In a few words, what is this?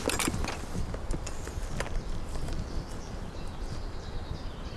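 footsteps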